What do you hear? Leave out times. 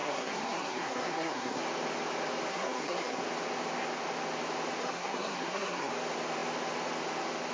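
Engine and propeller drone of a light piston aircraft in flight, heard inside the cabin: a steady loud rumble with several steady tones in it.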